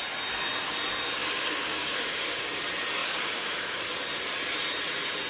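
Xiaomi G9 cordless stick vacuum running steadily with its crevice tool: a constant rush of air with a high motor whine, sucking spilled powder off a fabric sofa cushion.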